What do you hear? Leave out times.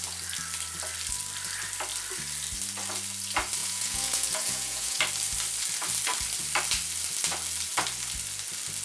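Chopped onions sizzling in hot oil in a nonstick frying pan.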